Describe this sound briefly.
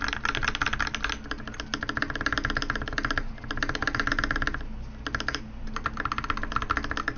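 Fast typing on mechanical keyboards: a dense, steady stream of keystrokes on a red TGR Alice with brass plate, lubed Gateron Black Ink switches and GMK keycaps.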